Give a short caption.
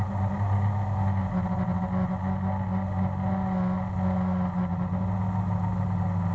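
Multirotor drone's electric motors and propellers buzzing steadily in flight, recorded from the drone's own onboard camera, the pitch wavering slightly as the motors adjust speed.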